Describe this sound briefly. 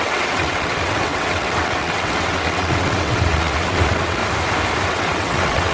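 Heavy downpour of rain hissing steadily on grass, paving and tile roofs.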